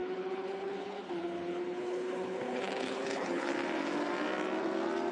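Endurance-racing superbikes at full throttle, the engine note rising steadily, with an upshift about a second in. A pack of bikes passes close about three seconds in, adding a harsher, hissing edge.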